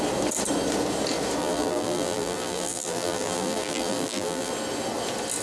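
Hand tap cutting 1/2-13 threads into a 3/8 in 4140 steel plate, the tap turned by hand in a tap guide. A few sharp metallic clicks and creaks come a second or more apart as the tap bites, over a steady background hiss.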